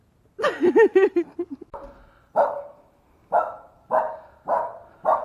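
A dog barking: a quick run of wavering yelps about half a second in, then steady repeated barks about every half second.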